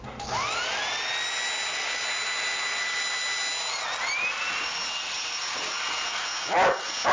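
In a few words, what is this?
dog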